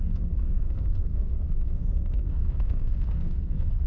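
A car driving on a gravel road, heard from inside the cabin: a steady low rumble of tyres and engine, with small scattered clicks throughout.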